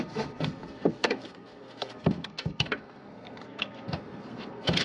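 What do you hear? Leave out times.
Hand socket ratchet clicking in runs as suspension nuts and bolts are backed out, with metal tools and parts clinking and knocking between runs.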